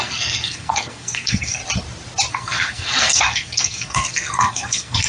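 Pit bull chewing and licking a raw Cornish hen: faint, irregular mouth smacks and clicks, a few to the second.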